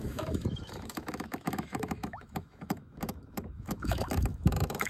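Close handling noise from a freshly caught largemouth bass held up against the microphone in a kayak: a dense run of knocks, taps and rubs.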